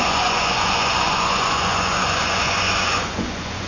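A steady whirring noise with a high whine, running for about three seconds and then cutting off: an incidental household noise in a working kitchen, not part of the cooking.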